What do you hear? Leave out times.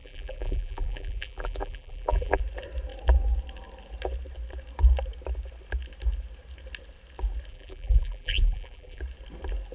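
Underwater sound through a camera housing just below the surface: a low rumble of water moving against the housing, with scattered clicks, knocks and bubbling, and two faint steady tones throughout.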